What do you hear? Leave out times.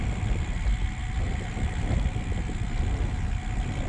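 Steady wind rumble on the microphone of a handlebar-mounted camera on a road bike while riding.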